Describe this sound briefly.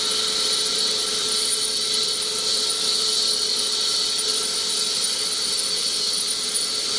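Air ambulance helicopter's turbine engine running steadily on the ground: an unchanging high whine with no change in pitch or level.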